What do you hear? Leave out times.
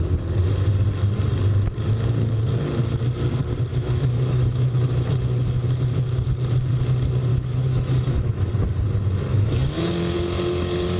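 Racing powerboat's engine running hard at speed, with wind and water rushing over the hull.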